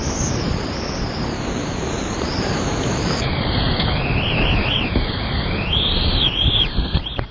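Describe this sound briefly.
Whitewater rapids rushing and splashing loudly and steadily around a kayak, picked up close to the water.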